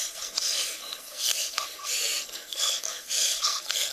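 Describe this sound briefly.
A person eating noisily.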